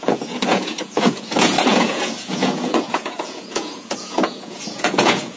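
Long screwdriver prying up the plastic control-panel cover of a Sharp twin-tub washing machine: a run of irregular plastic clicks and knocks as the cover's catches give, the sharpest about one and a half seconds in and again about five seconds in.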